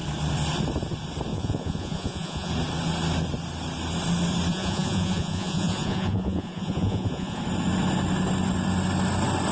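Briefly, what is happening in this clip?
East Midlands Trains Class 222 Meridian diesel multiple unit departing, its underfloor diesel engines running under load.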